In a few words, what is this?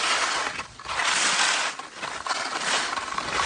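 skis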